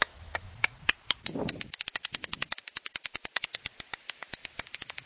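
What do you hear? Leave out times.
Hand tools working a wooden hammer handle.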